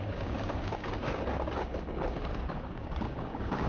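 Irregular series of sharp clacks and knocks, the loudest near the end.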